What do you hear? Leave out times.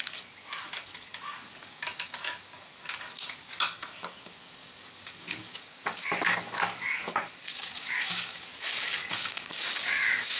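Insulating tape and a plastic bag being handled at a workbench while a toroidal transformer winding is insulated: scattered crinkling, rustling and sharp clicks.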